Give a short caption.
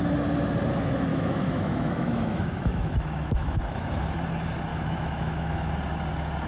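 Kenworth semi-truck's diesel engine running as the rig approaches and turns past.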